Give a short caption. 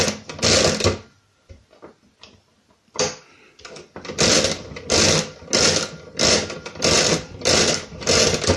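Brunsviga pinwheel mechanical calculator being worked by hand. First come light clicks as the setting levers are moved.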